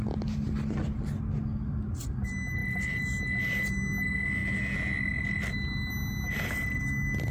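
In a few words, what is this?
RC crawler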